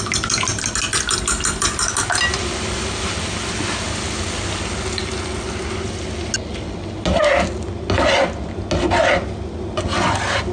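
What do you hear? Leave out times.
Chopped garlic sizzling in hot oil in a frying pan, stirred with a utensil.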